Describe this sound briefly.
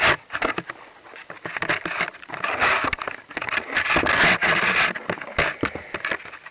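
Handling noise: the camera's microphone rubbing and knocking against the arm and shirt of the person holding it, a loud, irregular scraping crackle full of sharp clicks.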